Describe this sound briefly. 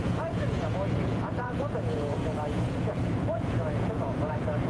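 Steady drone of a sightseeing cruise boat's engine under way.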